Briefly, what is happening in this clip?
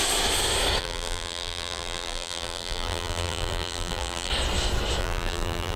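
Electric ducted fan of a Sebart mini Avanti S RC jet (90 mm WeMoTec Midi Evo fan, HET 700-75 motor on 12S) whining during a low fly-past.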